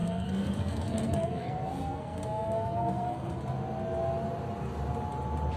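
Bogdan T901 trolleybus's electric traction drive whining as it pulls away and accelerates: several tones rise steadily in pitch and level off near the end, over the low rumble of the ride.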